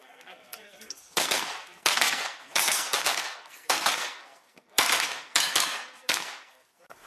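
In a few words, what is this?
carbine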